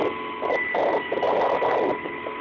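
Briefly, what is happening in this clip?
Kamov Ka-26 helicopter in flight heard from inside the cabin: the steady drone of its twin nine-cylinder radial piston engines and coaxial rotors, with a steady high whine riding on top.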